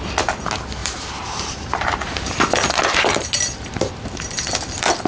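A cat's small collar bell jingling, with claws clicking and scraping on a hardwood floor in irregular sharp taps, as the cat wrestles and kicks a stuffed kicker toy.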